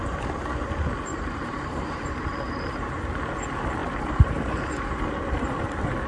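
Ecotric fat-tire electric bike riding over cracked asphalt: steady tyre and road rumble, with a faint steady whine. There is a sharp knock about four seconds in and a couple of thumps near the end.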